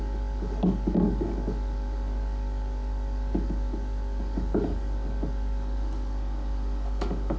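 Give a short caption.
A steady low hum under scattered soft knocks and rustles of fingers handling plants on a rock pillar.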